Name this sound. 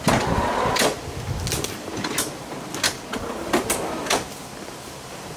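camping gear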